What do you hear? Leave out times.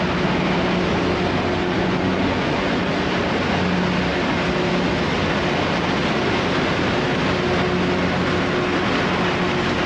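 Steady city construction-site and street noise: traffic running past with a constant low machine hum under it.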